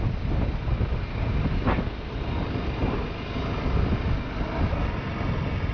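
TVS Apache RR310 motorcycle on the move: wind rushes over the bike-mounted camera's microphone, gusting up and down, with engine and tyre noise underneath.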